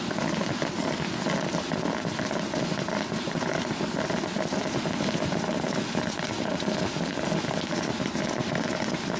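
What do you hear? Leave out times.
Distilled water boiling hard inside the EKitty, a small electric boiler run at about 780–800 watts. It makes a steady, dense crackle of bubbling, full of fine ticks.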